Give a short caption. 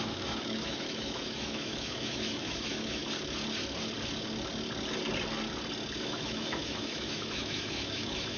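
Parts-washer pump running, with cleaning fluid flowing from its flexible nozzle over the engine block in the tank and a steady hum beneath.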